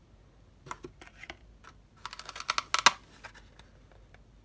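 Small craft scissors snipping through cardstock: a few separate snips, then a quick run of crisp, clicking cuts about two seconds in.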